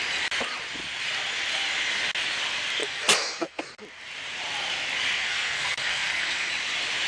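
Steady hiss of heavy rain and running water, broken by a single sharp knock about three seconds in and a brief drop in the sound just after.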